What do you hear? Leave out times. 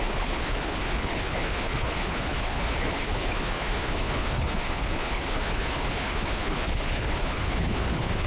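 Steady rushing of a large waterfall in full spring flood, heavy water pouring over the falls.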